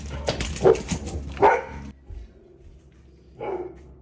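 Labrador retriever barking at a cat, about three single barks spaced a second or more apart, the first two over a rush of scuffling noise.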